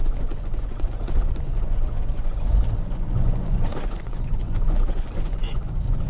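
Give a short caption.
Peterbilt 379's diesel engine heard from inside the cab as the truck drives.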